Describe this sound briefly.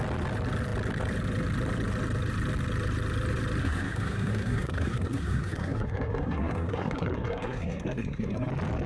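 Farm tractor engine running steadily as the tractor is driven, heard from the driver's seat.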